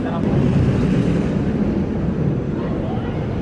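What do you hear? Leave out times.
Intamin Hot Racer steel roller coaster train rolling along its track past the listener, a steady low rush of wheels on steel.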